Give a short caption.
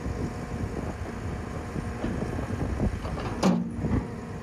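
Case 580 Super N backhoe loader's diesel engine running while the backhoe boom and bucket are worked.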